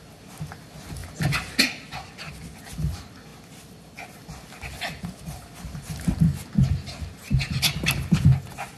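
An adult dog and a puppy play-fighting: irregular bursts of dog breathing and mouthing noises with scuffles and a few sharp clicks, coming thicker in the second half.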